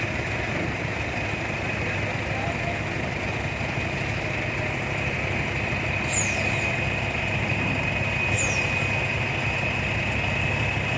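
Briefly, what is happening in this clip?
Heavy diesel engine running steadily, most likely the mobile crane's as it holds and lowers the truck-mounted rig.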